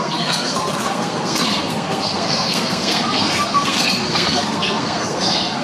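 Birds chirping: many short, high chirps, some falling in pitch, scattered throughout over faint outdoor background noise.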